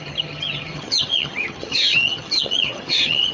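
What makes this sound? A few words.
bird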